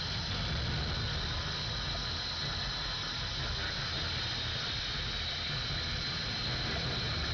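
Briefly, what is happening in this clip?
Funk dance-party sound system played at very high volume, overloading the recording into a dense, distorted wash: a steady high whine over a heavy bass rumble.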